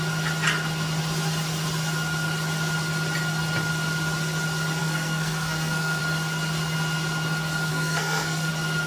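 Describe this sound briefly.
An electric motor in the shop hums steadily.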